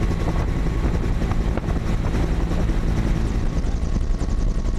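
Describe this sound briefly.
Military helicopter in flight, its engine and rotor running at a steady, loud drone, heard from inside the cabin.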